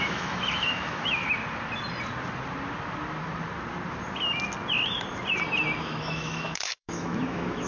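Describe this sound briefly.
Small birds chirping in short, repeated phrases over steady outdoor background noise, with a low steady hum underneath.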